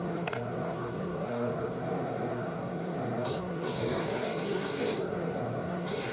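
Bench grinder motor running with a steady hum. About three and a half seconds in, and again near the end, a short hiss as the steel knife blade is pressed to the spinning wheel.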